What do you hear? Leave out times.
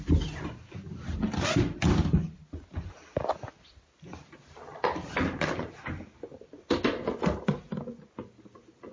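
Hamster cage being put together and filled by hand: irregular knocks, clatters and rustles as parts and items are set in place.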